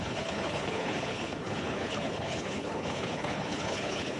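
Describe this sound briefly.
Running noise of a passenger train heard from a carriage window: a steady rumble and rattle of wheels on the rails, holding an even level throughout.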